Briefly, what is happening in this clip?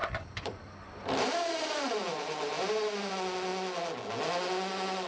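Corded electric drill running a step bit through the sheet steel of a 1953 Ford F100's door to make the hole for a door popper, its motor whine wavering in pitch as the bit bites.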